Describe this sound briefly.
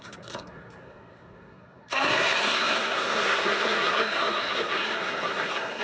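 A few faint clicks.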